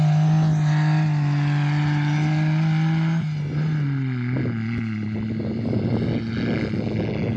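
Homemade buggy's 800cc Daewoo Tico three-cylinder engine running at high, steady revs. About three and a half seconds in, the sound cuts to a lower steady hum with rough, gusty noise over it.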